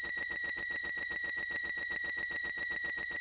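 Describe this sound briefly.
Looped high-pitched squeal of a boy's voice, held at one unchanging pitch without a break, with a fast, even flutter.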